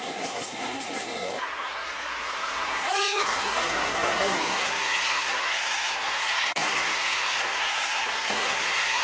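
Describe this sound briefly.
Train rolling along the rails with a steady running noise.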